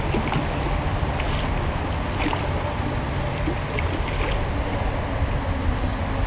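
Wind buffeting the action-camera microphone as a steady low rumble, with short splashes every second or so from a hooked fish thrashing at the surface close to the bank.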